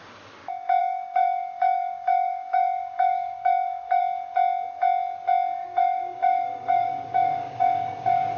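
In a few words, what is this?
level crossing bell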